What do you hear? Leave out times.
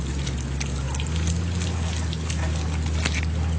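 A steady low mechanical hum, like a motor running.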